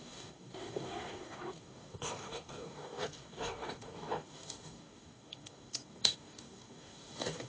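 Hands working on a paper card: short scratching and rustling strokes on paper, with a single sharp click about five and a half seconds in.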